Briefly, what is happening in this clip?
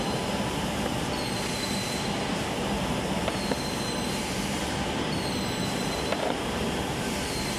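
MST F586HC high-speed edge banding machine running: a steady mechanical drone and hum.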